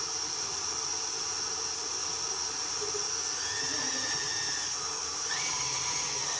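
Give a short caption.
Electric tilt-head stand mixer running steadily, its motor whining with small shifts in pitch as the beater works flour into butter, sugar and egg for cookie dough.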